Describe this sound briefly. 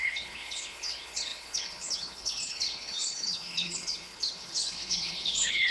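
Forest bird chorus: many birds singing at once, with rapid trills, chirps and whistled phrases overlapping throughout.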